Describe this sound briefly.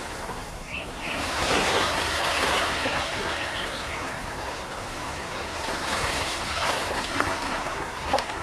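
Ocean surf.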